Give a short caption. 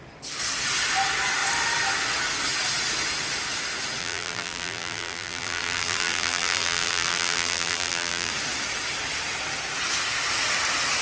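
Spoonfuls of sweet-leaf (pucuk manis) fritter batter dropping into hot oil in a frying pan and sizzling.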